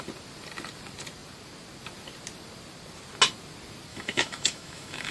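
Mostly near silence, broken by a sharp click about three seconds in and a few lighter clicks and a faint rustle near the end: batteries being fitted into a Furby Boom's battery compartment.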